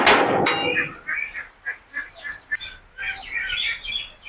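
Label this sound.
bird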